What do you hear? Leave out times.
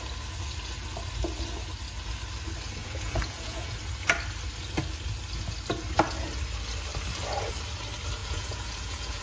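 Green beans sizzling steadily in a stainless steel sauté pan.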